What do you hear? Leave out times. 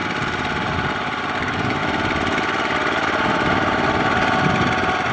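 Single-cylinder diesel engines of two-wheel walking tractors (Kubota ZT155) running steadily as they pull trailers loaded with rice sacks; the engine pitch rises and falls a little now and then.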